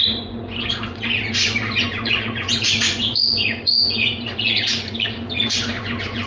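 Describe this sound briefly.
A group of pet budgerigars chattering: a continuous stream of quick chirps and warbles.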